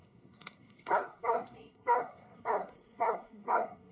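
A dog barking: one bark at the start, then a run of six barks at about two a second.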